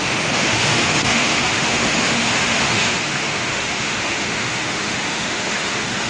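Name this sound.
rain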